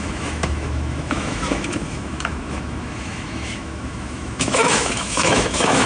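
Handling noise on a workbench: a few faint light clicks, then about four and a half seconds in three short, loud scraping rustles of a cardboard box being closed and slid aside.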